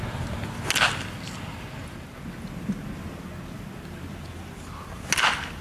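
Baseball bat striking pitched balls in batting practice: two sharp cracks, one about a second in and one near the end.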